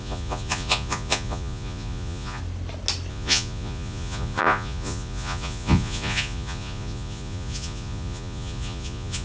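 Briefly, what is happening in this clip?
Small clicks and taps of a spice jar being handled.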